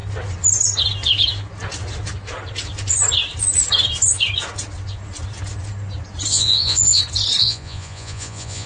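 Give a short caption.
Small birds chirping repeatedly over a steady low hum.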